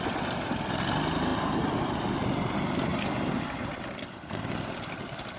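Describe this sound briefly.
Max Buffalo six-wheel amphibious ATV's engine running steadily as it drives over rough, rocky ground, with a few scattered knocks.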